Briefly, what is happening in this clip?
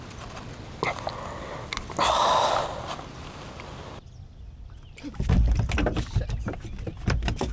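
Handling noises while a smallmouth bass is unhooked and held on a bass boat: irregular small clicks and knocks.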